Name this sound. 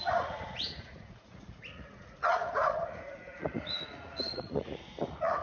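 sheep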